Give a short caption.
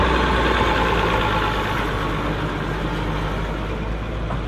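Diesel engine of a large articulated four-wheel-drive Massey Ferguson tractor on dual wheels, running steadily under load as it works the field.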